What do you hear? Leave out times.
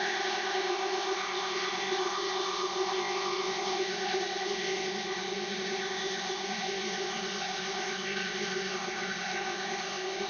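Small consumer drone (DJI Mavic Mini) hovering, its propellers giving a steady, high-pitched hum.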